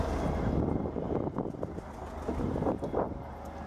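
Steady low hum of an idling engine, with wind buffeting the microphone in gusts from about one to three seconds in.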